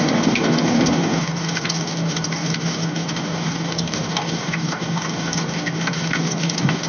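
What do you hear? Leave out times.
Water from a small solar-powered 80 GPH pump splashing back onto the surface of an aquaponics tank.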